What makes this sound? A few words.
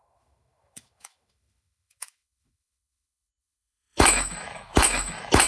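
pistol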